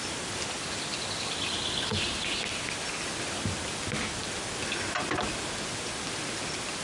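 Wild boar piglets feeding with their snouts in a muddy puddle: a few sharp, faint clicking smacks from their mouths and the water, scattered through the middle, the loudest three close together about five seconds in.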